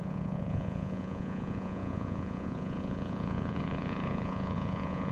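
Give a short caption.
State Police helicopter flying overhead, its rotor and engine a steady drone with a fast, even rotor beat.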